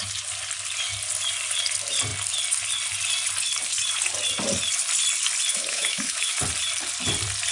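Eggplant slices sizzling in hot oil in a frying pan, with a handful of short knocks and scrapes from a metal slotted spatula against the pan as the pieces are turned.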